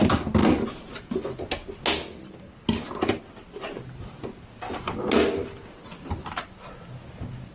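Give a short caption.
Scattered clicks and knocks of metal and plastic parts being handled and fitted inside a Dell Optiplex 790 desktop computer case.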